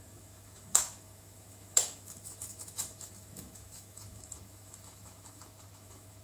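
Guinea pig nibbling a green stalk held in fingers: two sharp crisp clicks about a second apart, then a run of fainter quick ticks that die away.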